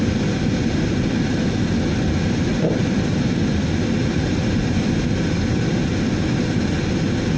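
Steady engine and road noise of a car driving slowly on a snow-covered road, heard from inside the cabin.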